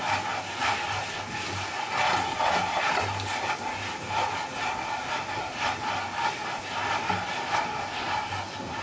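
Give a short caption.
Hands rubbing and rolling damp couscous semolina against a tray, a continuous gritty swishing of grains: the semolina being worked with water into small berkoukech pellets.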